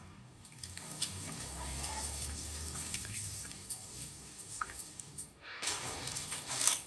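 Water poured from a vessel into a metal pot of simmering fish curry, a splashing hiss lasting about a second and a half near the end. Before that, a low rumble and scattered light clicks as the pot is gripped and swirled.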